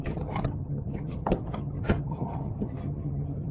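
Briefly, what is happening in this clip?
Pages of a picture book being handled and turned: faint paper rustles with scattered sharp clicks and taps, over a low steady hum.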